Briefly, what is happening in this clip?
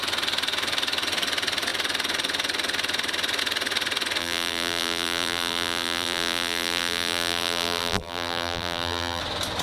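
1996 Mitsubishi Fuso Canter truck engine idling steadily.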